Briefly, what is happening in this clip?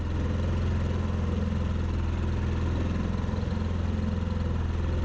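Inflatable dinghy's outboard motor running steadily under way, heard close from on board.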